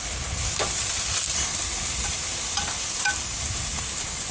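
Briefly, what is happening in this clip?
Romaine lettuce halves and meat sizzling on a hot grill grate, a steady hiss. A few sharp clicks of metal tongs against the grate come as the lettuce is lifted off.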